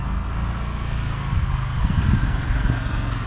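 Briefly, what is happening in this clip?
Four-wheeler (ATV) engine running as it drives onto a wooden deck.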